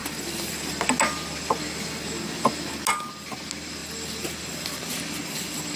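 Sharp metal clacks of a steel plate being set against a magnetic kite-buggy quick release: two loud clacks about two seconds apart, each with a short ring, among a few lighter clicks.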